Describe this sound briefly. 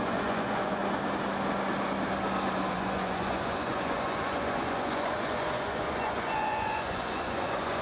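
Heavy diesel engines of a hydraulic excavator and an AEC Mercury tipper lorry running steadily while the excavator loads the lorry.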